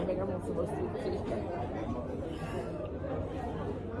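Indistinct background chatter of many voices in a busy restaurant dining room, steady throughout.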